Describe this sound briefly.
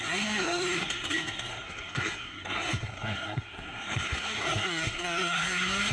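KTM 125 two-stroke motocross bike's engine revving up and down at race pace, pitch climbing and dropping as the rider works the throttle and gears, with frequent short knocks as the bike hits ruts and bumps.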